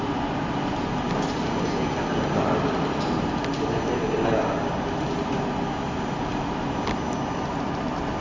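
Steady hum and hiss of running SMT assembly machinery and its cooling fans, with a couple of faint clicks.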